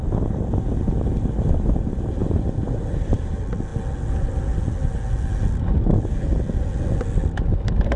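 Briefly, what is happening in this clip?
Steady rumble of wind and tyres on an asphalt path, picked up by a bicycle-mounted camera while riding.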